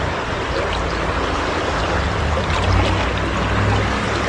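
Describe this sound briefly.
River current rushing steadily past the wading angler.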